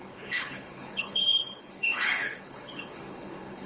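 Short high-pitched squeaks, the longest about one and a half seconds in, with smaller ones near two and three seconds, between two brief hissing bursts.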